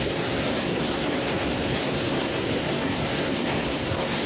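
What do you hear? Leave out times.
Rushing water running steadily, an even hiss with no letup and no birdsong over it.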